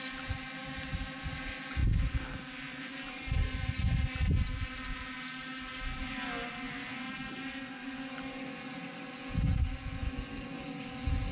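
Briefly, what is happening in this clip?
RG 106 drone's propellers and motors whining steadily in a hover.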